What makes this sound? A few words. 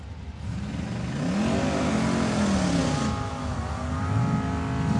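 race car engine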